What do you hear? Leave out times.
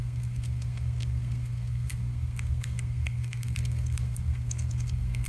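A dwarf hamster nibbling seeds and moving about in paper bedding.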